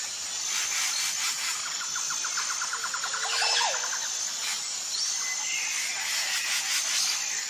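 Outdoor nature ambience: a steady hiss with birds chirping now and then, and a quick rattling trill of about ten notes a second around the middle that ends in a short falling call.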